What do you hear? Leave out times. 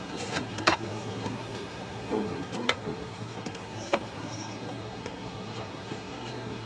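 Steady background ambience, a low hum and hiss.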